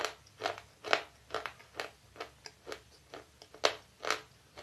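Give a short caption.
Close-up mouth sounds of a person biting and chewing hard, brittle baked clay, with sharp crunches coming irregularly.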